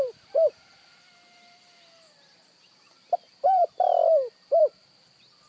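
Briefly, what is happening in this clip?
Spotted dove cooing.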